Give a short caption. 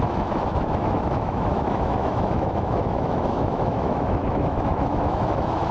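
Late Model Stock race car's V8 engine running hard at racing speed, heard from inside the car.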